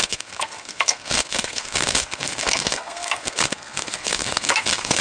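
Masking tape being pulled off the roll and wrapped around a wooden block and its scrap pieces: a series of short, sharp rips and handling knocks.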